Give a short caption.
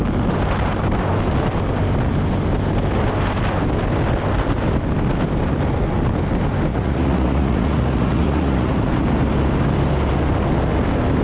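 Motorcycle engine running at a steady cruising speed, under heavy wind rushing over the microphone.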